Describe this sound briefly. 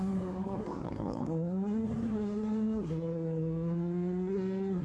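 Rally cars driven flat out on a special stage, one after another. Each engine revs up hard and drops back in steps through quick gear changes as the car passes.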